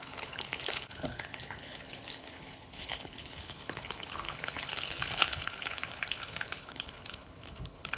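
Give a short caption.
Breaded potato croquettes deep-frying in hot oil: a steady crackling sizzle of many small pops.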